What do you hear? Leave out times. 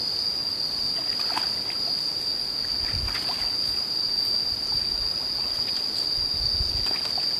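A hooked fish thrashing and splashing at the surface, in two spells of bursts.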